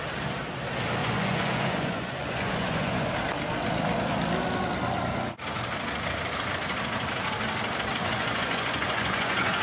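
Old car engines running at low speed as the cars drive slowly past. The sound drops out briefly about halfway through, and after that a Ford Model A's engine runs close by.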